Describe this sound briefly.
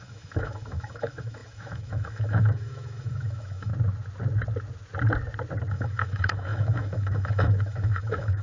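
Lake water slapping and sloshing irregularly against the hull of a moored raceboat, with a steady low rumble underneath.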